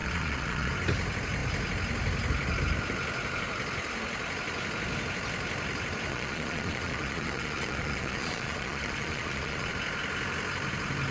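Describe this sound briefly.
An engine idling steadily.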